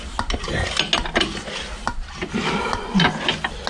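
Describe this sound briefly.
Irregular sharp clicks and knocks as a tractor's front wheel and tyre are handled and worked on by hand.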